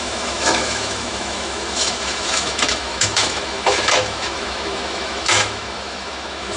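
Scattered metallic clicks and taps of a slotted spoon against a kadhai and a serving plate as fried moong dal balls are lifted out and set down. The sharpest tap comes a little past two-thirds of the way through.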